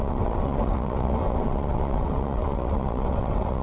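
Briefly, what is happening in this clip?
Steady cockpit noise of a Boeing 737NG on final approach: air rushing over the nose and windscreen together with the engines, an even low rumble with a faint steady hum.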